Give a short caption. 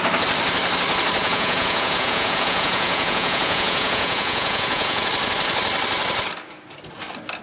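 A TOPEAGLE TSH-2619 double-needle Goodyear welt inseam chain-stitch machine runs at speed, stitching the welt onto a shoe with a fast, steady mechanical clatter.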